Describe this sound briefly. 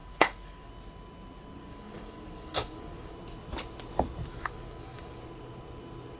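A few scattered sharp clicks and taps of trading cards and rigid plastic toploaders being handled, as a card is slipped into a toploader and set down.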